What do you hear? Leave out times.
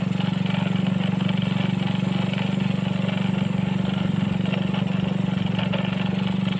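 Motorcycle engine running at a steady speed while riding, an even drone with no change in pitch.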